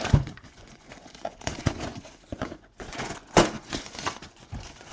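Plastic shrink wrap crinkling and tearing as a trading-card mega box is unwrapped and opened, in irregular crackles with a few sharper snaps.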